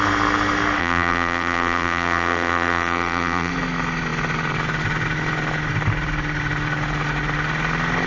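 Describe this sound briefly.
Dominator gyroplane's rear-mounted pusher engine running while taxiing.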